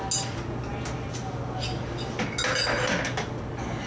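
Light metallic clinks and taps from steel frame-jig parts being handled and adjusted: a few scattered single clicks, then a quick cluster of knocks over about the last second and a half, the loudest of them.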